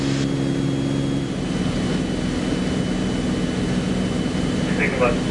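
Steady drone of a Beechcraft Bonanza's piston engine and propeller in climbing flight. Its tone shifts slightly a little under one and a half seconds in.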